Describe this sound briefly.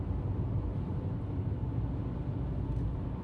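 Steady low rumble of road and engine noise inside a car's cabin while driving.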